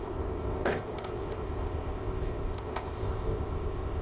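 A few light clicks and taps from handling on a repair bench, the loudest just under a second in, over a steady low hum.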